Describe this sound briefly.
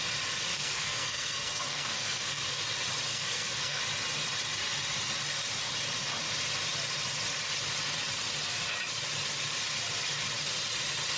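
Steam hissing steadily from a standing Baldwin 4-6-2 Pacific steam locomotive, Santa Fe #3415.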